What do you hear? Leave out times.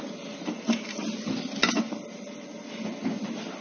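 Soldering iron tip tapping and scraping against wires and a switch terminal while soldering with flux paste, in irregular clicks and knocks.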